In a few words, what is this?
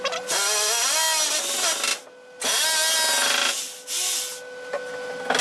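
power drill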